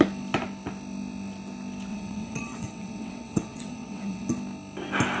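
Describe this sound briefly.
Someone eating instant pancit canton noodles with a fork.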